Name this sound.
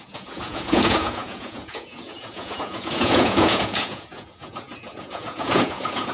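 pigeon wings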